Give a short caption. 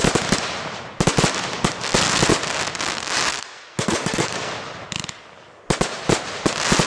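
Fireworks display: aerial shells bursting in quick volleys with crackling between the bangs.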